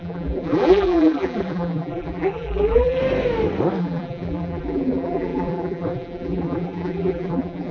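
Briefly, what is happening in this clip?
Several sport motorcycle engines running at once, revving up and dropping back with their pitches rising and falling over one another.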